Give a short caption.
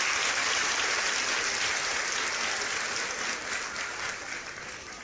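A small group applauding.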